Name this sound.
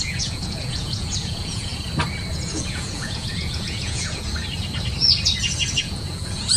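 birds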